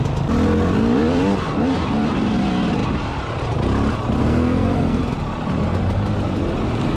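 Enduro motorcycle engine revving, its pitch rising and falling again and again as the throttle is blipped.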